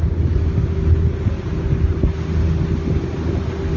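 Boat engine running at a steady speed as a low, even drone, with wind buffeting the microphone and water rushing past the hull.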